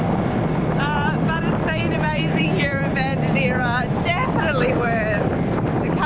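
A small dinghy's outboard motor running at a steady speed, a low even hum under a woman talking throughout, with wind buffeting the microphone.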